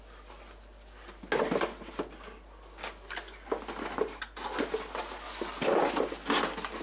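Handling of fireworks in a cardboard box: irregular knocks, taps and rustling of cardboard and packaging as items are rummaged through. It starts about a second in and gets busier in the second half.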